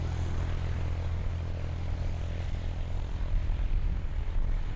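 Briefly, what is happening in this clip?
Rutan Long-EZ's pusher propeller engine droning steadily at a distance.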